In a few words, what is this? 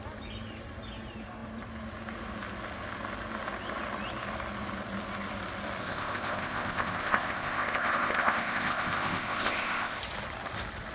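bicycle tyres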